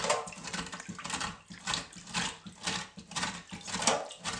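Perch being scaled under water in a steel sink with the coarse side of a box grater: repeated scraping strokes, about two a second, with water sloshing.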